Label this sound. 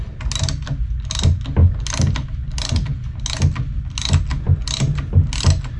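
ratchet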